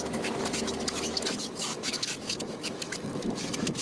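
Rasping, rubbing noise with irregular sharp clicks from a Shimano Stella SW 10000XG spinning reel and heavy line under load as a giant trevally is pumped in. A low hum stops about one and a half seconds in.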